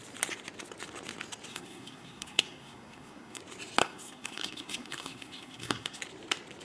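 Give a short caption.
Paper and plastic packaging crinkling and tearing as the EarPods are unwrapped from their card holder: irregular rustles and sharp crackles.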